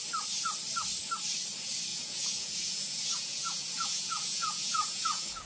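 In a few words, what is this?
animals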